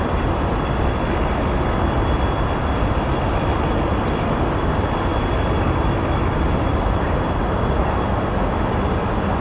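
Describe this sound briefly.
Steady outdoor rumble and hiss across a railway yard, with no distinct events, and a faint high steady tone above it.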